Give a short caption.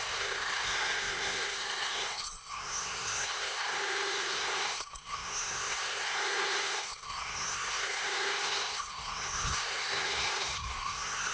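Bosch GSB 550 impact drill in hammer mode boring a 9 mm masonry bit into an old, hard concrete wall, very noisy.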